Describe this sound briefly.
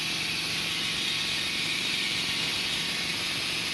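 Cummins ISB 3.9 four-cylinder turbo-diesel inboard running on its first run, pulling the boat up to speed.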